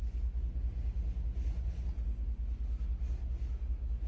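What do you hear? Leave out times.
Steady low rumble, with faint knocks of a wrench working a nut on a hydraulic lifter puller tool held in a vise.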